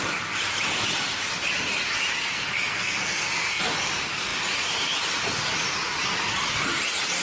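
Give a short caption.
Several electric 4x4 short course RC trucks running on a dirt track: a steady hiss of small motors and tyres with rising and falling whines, broken by sharp thuds as trucks land off jumps.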